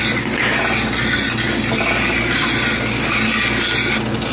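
A metal spoon stirring thin onion gravy in a stainless steel skillet: faint scraping and swishing, with a few light clicks of the spoon against the pan.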